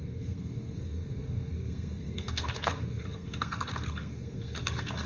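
A paintbrush is rinsed in a water jar: quick clicks, taps and splashes of the brush against the jar start about two seconds in, over a steady low hum.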